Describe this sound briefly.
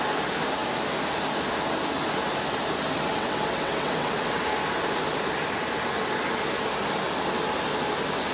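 Airliner jet engines running steadily.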